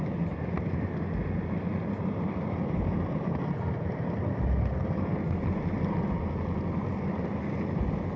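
N-gauge model train running on its track, heard from a camera riding on the train: a steady rolling rumble of wheels and motor, with faint ticks coming regularly.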